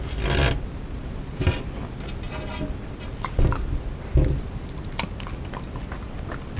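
Pembroke Welsh corgi taking a small treat from a hand and chewing it: a few short snaps and snuffles, then faint ticks.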